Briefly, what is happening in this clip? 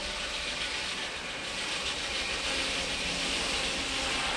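Steam engine driving a sawmill.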